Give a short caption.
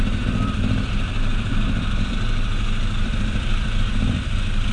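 Off-road vehicle engine running steadily at low speed, a low even drone with no revving.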